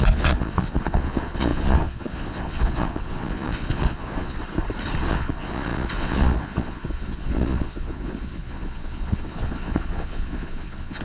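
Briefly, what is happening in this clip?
Skis scraping over packed snow during a descent, with wind buffeting the microphone.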